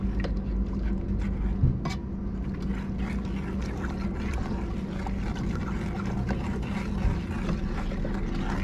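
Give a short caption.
Metal ladle stirring and lifting thick sauce in a stainless steel stockpot: liquid sloshing and dribbling, with scattered clicks and scrapes of metal on metal. A steady low hum runs underneath.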